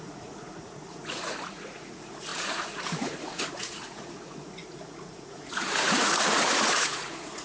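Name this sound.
waves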